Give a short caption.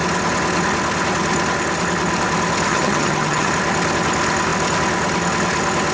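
Chinese mini lathe running with a four-jaw chuck spinning, its carbide insert tool turning a steel bar held against the tailstock centre. A steady whir with a constant high whine.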